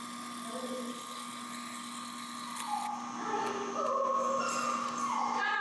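A steady low hum, with faint, distant talking from about three and a half seconds in.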